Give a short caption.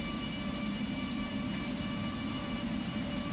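Steady whine of jet aircraft turbines on an airport apron: several high tones held over a low rumble.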